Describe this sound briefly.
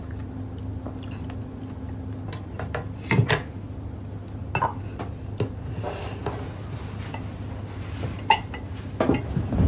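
Tableware being gathered onto a wooden plate: a drinking glass with a wooden spoon in it, a footed glass dessert bowl, a fork and a knife set down and shifted.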